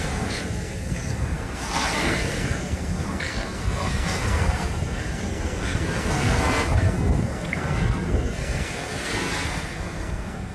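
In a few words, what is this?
waves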